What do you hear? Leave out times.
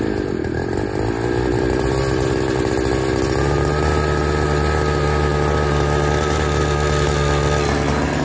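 Gas-powered handheld earth auger running as it bores a post hole in the ground.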